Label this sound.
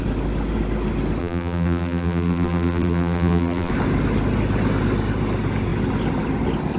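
boat engine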